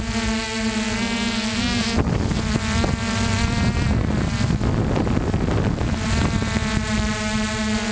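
Electric RC helicopter's motor and rotor heard from its onboard camera: a steady whine and drone with many overtones, wavering in pitch in the middle, with wind rushing over the microphone.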